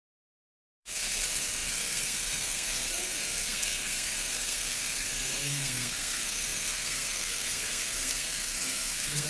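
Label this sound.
hiss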